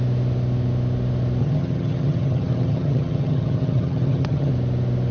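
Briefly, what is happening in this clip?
Beechcraft Bonanza's piston engine and propeller droning steadily in the cockpit on final approach.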